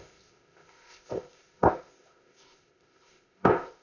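Wooden spoon beating a thick sweet potato pudding batter in a mixing bowl: four short knocks as the spoon works the stiff batter and strikes the bowl, two close together a little over a second in and two more near the end.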